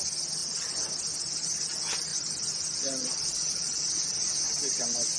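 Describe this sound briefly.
Steady, high-pitched insect chorus.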